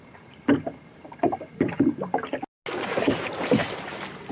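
Water lapping against the hull of a small boat at sea in a few short slaps, then, after a brief dropout, a steadier rush of wind and water.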